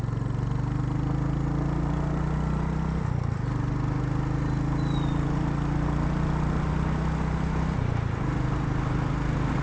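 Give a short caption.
Royal Enfield Hunter 350's single-cylinder engine being ridden.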